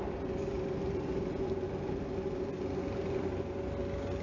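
Bobcat 337 mini excavator's diesel engine and hydraulics running steadily as the loaded bucket swings, heard from the operator's seat, with a steady hum throughout.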